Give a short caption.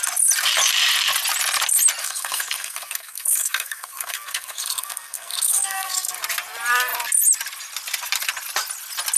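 Many quick clicks and light clinks of cutters snipping plastic mesh on a steel-rod cage frame.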